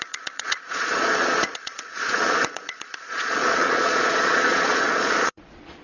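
Quick runs of hammer blows on red-hot steel, the ball peen hammer head being forged into a tomahawk on a steel block anvil, at about five strikes a second. Between the runs comes a steady rushing noise with a faint high whine, most likely the forge running, which stops abruptly near the end.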